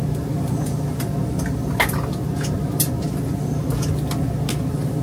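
Steady low hum of an idling forklift engine holding the load, with scattered light clicks and knocks from the lifting chain and the hanging engine as they are guided by hand, the sharpest click about one and a half seconds in.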